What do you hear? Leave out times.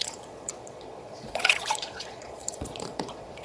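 Canoe paddle strokes in calm river water.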